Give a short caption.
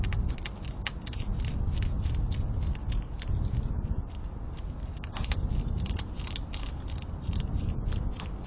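European hedgehogs eating from a food dish: an irregular run of sharp crunches and chewing clicks over a steady low background hum.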